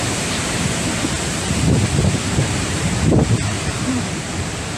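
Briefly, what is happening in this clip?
Typhoon-force wind rushing through thrashing palm trees, with heavy wind buffeting on the microphone.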